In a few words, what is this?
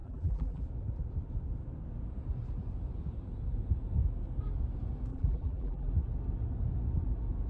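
car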